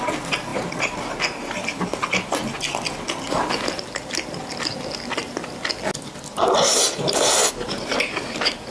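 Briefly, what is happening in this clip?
Close-miked wet chewing of thick, saucy Xinjiang stir-fried rice noodles: a steady run of small mouth clicks and smacks, broken by several louder slurps of the noodles.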